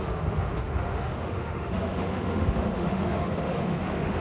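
Steady background din of a crowded market hall: indistinct voices over a low, continuous rumble.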